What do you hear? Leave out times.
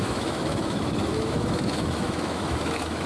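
Strong wind rumbling on the microphone over the wash of breaking surf.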